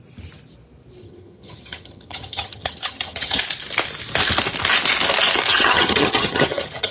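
A trading card pack's plastic wrapper being torn open and crinkled by hand. It starts with a few faint ticks, then a long run of crackling starts about one and a half seconds in, is loudest past the middle and stops just before the end.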